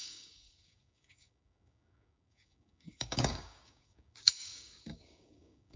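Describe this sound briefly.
Sharp metallic snaps of folding-knife blades, a Buck Deploy automatic and a Kershaw Link, springing open and locking.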